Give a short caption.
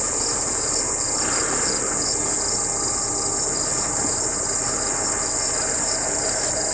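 Field insects chirring: a steady, high-pitched drone with a faint, regular pulsing just below it.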